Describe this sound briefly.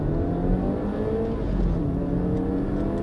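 Two turbocharged four-cylinder petrol engines, a BMW 420i F32 and a Seat Leon 1.8 TSI, accelerating hard under full throttle, heard from inside the cabins. Their pitch climbs with road speed and drops back at gear changes.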